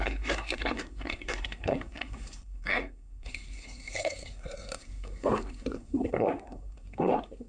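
Close-miked chewing of a mouthful of food, then, after a short break, gulps of a drink swallowed from a glass mug, about one a second.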